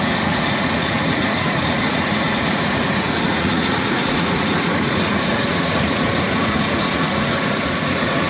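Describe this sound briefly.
Steady, loud running noise of workshop machinery, like a motor running with no strikes or rhythm.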